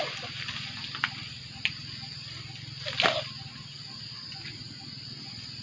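A man climbing in a tree: a few faint, sharp knocks and snaps from the branches, the loudest about three seconds in, over a steady low outdoor hum.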